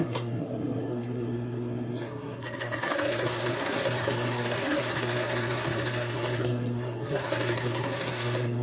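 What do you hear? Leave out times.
Industrial sewing machine with a tape binder stitching binding tape onto fabric.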